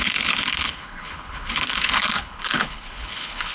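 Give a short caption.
Double-foil bubble insulation being cut with a blade drawn along a level.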